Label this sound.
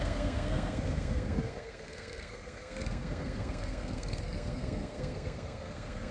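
diesel engine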